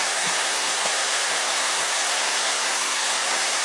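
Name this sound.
rushing noise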